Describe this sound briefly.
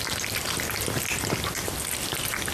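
Three cats eating wet food side by side from plates: a close, continuous run of small chewing clicks.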